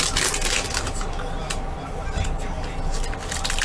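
Light handling noise: a short rustle right at the start, then a few faint clicks and rustles over a thin steady hum.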